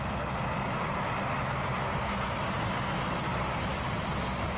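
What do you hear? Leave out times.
Lockheed C-130 Hercules turboprop engines droning steadily with spinning propellers as the aircraft taxis, over a broad rush of jet engine noise.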